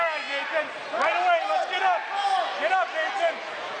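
Raised voices shouting unclear words over the hubbub of a crowded gymnasium, echoing in the hall.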